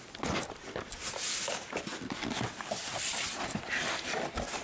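Dull knocks of something being bashed down, the loudest about half a second in and two more about halfway and near the end, with rustling scrapes between.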